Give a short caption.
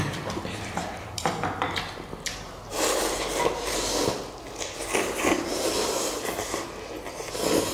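Instant noodles being eaten fast from bowls: utensils clicking and clinking against the bowls.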